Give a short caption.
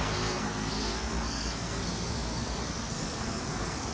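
Street traffic on the road beside the sidewalk, a steady hum of passing cars that swells and fades several times as vehicles go by.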